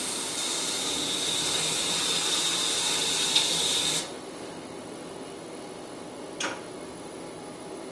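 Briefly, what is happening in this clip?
Belt grinder grinding the flat-ground bevel on an O1 steel knife blank.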